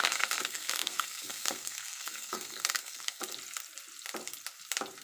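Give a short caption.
Hot oil sizzling and crackling in an aluminium kadai as dried red chillies, garlic cloves and curry leaves fry in a tempering, stirred with a wooden spatula.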